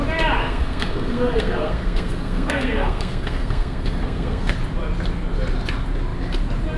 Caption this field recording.
Walk at the station, Footsteps